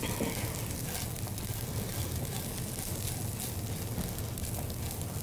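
Diced bacon, peppers and onion sizzling in a skillet with small crackles as a spatula stirs them.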